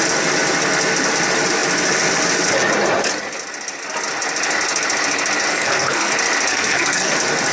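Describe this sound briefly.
Small spindleless wood peeling machine running, its steel rollers turning and working wood in a loud, steady mechanical clatter.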